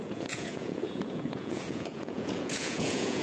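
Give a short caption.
Diwali firecrackers and fireworks going off all around without pause: a dense, continuous crackle of many small bangs, with louder single blasts now and then.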